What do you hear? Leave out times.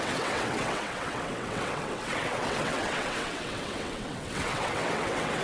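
Small ocean waves breaking and washing up a sandy beach.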